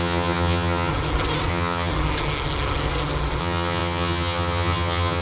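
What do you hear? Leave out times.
A honey bee colony humming inside its winter hive, recorded at the hole in the inner cover: a steady low hum with a few faint clicks scattered through it.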